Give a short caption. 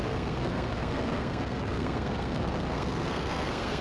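Biplane's radial engine and propeller running steadily in flight, heard from the open cockpit with heavy wind buffeting the microphone.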